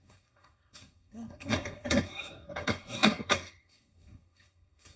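Dishes and cutlery clattering as they are handled, a run of clinks and knocks through the middle.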